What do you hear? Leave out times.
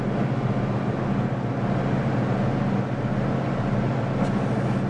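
Four EMD GP11 diesel locomotives running at full throttle together, a loud steady low engine drone as they struggle to pull a stalled sand train up a snowy grade.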